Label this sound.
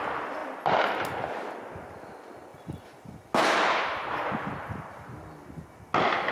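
rifle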